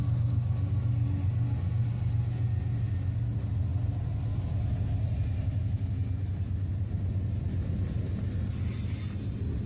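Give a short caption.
Norfolk Southern freight train with a multi-unit diesel locomotive lashup passing close by.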